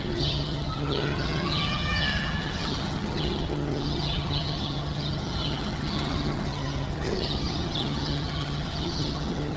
Äußere Brucker Str., Erlangen, Germany - Outside my window
Outside the window of my room. Zoom H1. Birds, church bell, etc.
Bayern, Deutschland, 18 June 2021